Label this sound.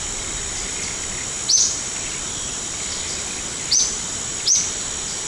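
chirping animal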